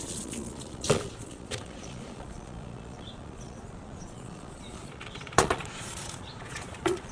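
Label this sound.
garden hose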